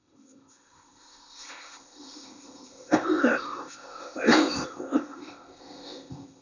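A cat coughing: three short coughs in close succession in the middle, the second the loudest.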